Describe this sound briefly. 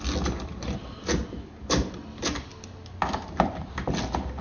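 A wrench working the lock nuts off an HHO dry cell's end-plate bolts.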